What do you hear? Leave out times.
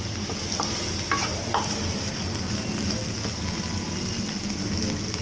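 Capsicum and tomato curry sizzling gently in a kadai while a wooden spatula stirs it.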